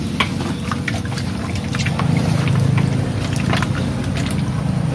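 Wet squelching and short clicks of slippery eels being handled and turned over by hand in a metal pot, over a steady low rumble like a motor running.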